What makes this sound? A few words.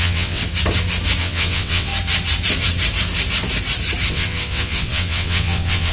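rubbing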